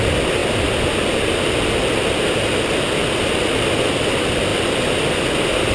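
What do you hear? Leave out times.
Waterfall rushing steadily as it cascades down a sloping rock face.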